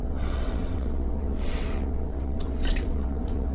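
Steel knife blade stroked across a wet whetstone, most likely its 1000-grit side: faint, wet rasping strokes about once a second, over a steady low hum.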